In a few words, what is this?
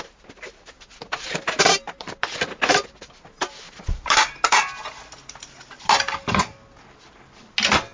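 welding cart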